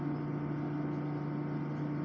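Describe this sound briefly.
Steady running noise inside a moving LIRR M7 electric multiple-unit car: a constant hum with steady tones under a wash of wheel-on-rail noise.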